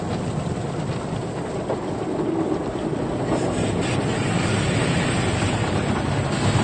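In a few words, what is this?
car wash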